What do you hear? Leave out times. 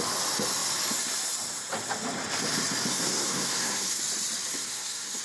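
Steam hissing steadily from the open cylinder drain cocks of Avonside 0-4-0T Marchlyn, a small narrow-gauge quarry tank locomotive, as it moves slowly along the track.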